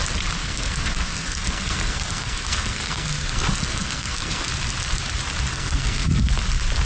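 Steady rain falling, with many scattered sharp raindrop ticks. A few low rumbling bursts come near the end.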